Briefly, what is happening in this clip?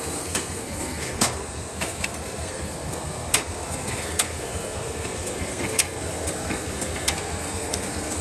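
Bag-on-roll making machine for plastic food bags running: a steady low mechanical hum with scattered sharp clicks.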